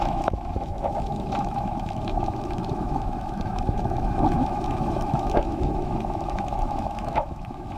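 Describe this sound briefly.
Underwater ambience picked up by a submerged camera: a steady mid-pitched hum over a low rumble, with scattered faint clicks.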